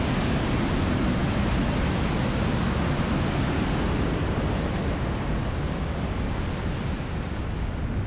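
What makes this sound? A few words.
river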